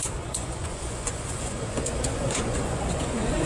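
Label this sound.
wiring duct cover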